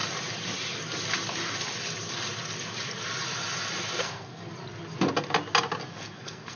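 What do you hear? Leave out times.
Kitchen tap water running into a plastic colander of lettuce and sliced onion in a stainless steel sink while a hand stirs the leaves.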